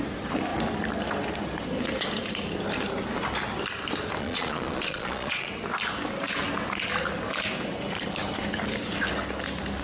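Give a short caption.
Close-miked chewing and wet mouth sounds of people eating chicken lollipops, with many small sharp clicks and smacks throughout.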